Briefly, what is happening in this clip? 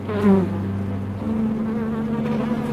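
Many honeybees buzzing on a comb: a steady hum that shifts in pitch now and then.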